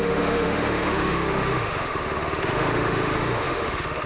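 KTM RC 390 single-cylinder motorcycle engine running steadily on throttle, then dropping to a lower, pulsing rumble about two seconds in as it slows. There is a brief rise in revs around three seconds before it settles back.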